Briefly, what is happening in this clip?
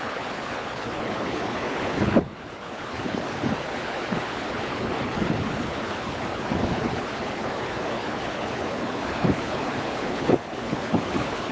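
Wind buffeting the microphone over the steady rush of a ferry's churning wake along the hull.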